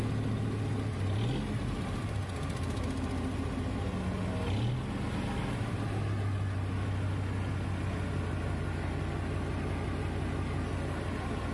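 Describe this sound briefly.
Boat's inboard engine running hard under load while maneuvering a barge.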